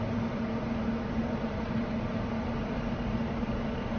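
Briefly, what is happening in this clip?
Interior running noise of a Class 720 electric multiple unit: a steady low rumble with a constant hum, holding an even speed.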